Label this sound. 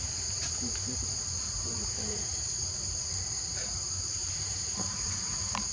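insects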